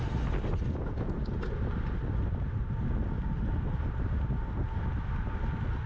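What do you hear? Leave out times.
Wind rushing over a bicycle-mounted camera's microphone at racing speed, mixed with tyre and road noise. A steady thin tone runs beneath it throughout.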